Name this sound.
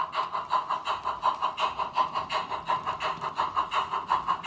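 model locomotive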